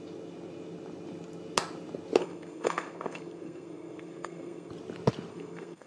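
Someone chewing a milk chocolate piece, with a few sharp mouth clicks over a faint steady hum that cuts off near the end.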